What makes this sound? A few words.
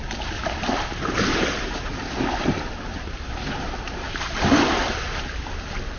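ocean waves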